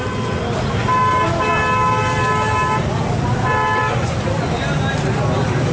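A vehicle horn honks in a long blast of about two seconds, then a short one about a second later, over a steady rumble of traffic and engines.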